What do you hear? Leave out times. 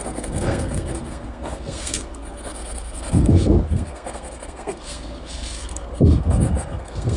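Pencil scratching on paper in short sketching strokes, with a few brief dull thumps scattered through.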